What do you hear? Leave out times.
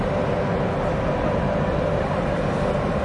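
Steady drone of a boat's engine heard on board while under way, with a faint steady whine over it and no breaks.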